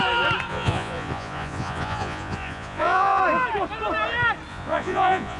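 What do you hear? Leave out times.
Players' voices shouting across an open football pitch.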